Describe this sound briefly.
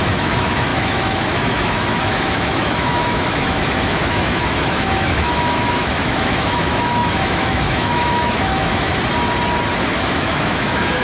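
Heavy rain and floodwater pouring over a wall into a drainage channel: a steady, loud rushing of water.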